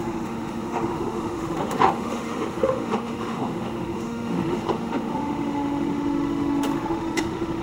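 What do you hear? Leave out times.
JCB 3DX backhoe loader's diesel engine running under load while the backhoe arm swings and digs.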